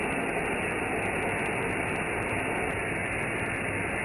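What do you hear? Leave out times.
Compressed-air blowgun blowing a steady hiss into a rusted car rocker panel, blasting out 50 years of dirt and debris.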